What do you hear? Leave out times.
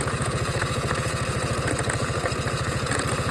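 Car engine heard from inside the cabin, idling steadily.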